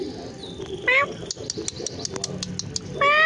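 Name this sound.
cat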